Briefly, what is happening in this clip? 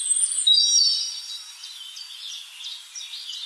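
Birds singing: phrases of rapid high trills and whistling chirps, coming in several spells with quieter gaps between them.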